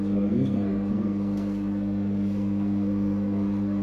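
Loud, steady electrical hum at an unchanging low pitch.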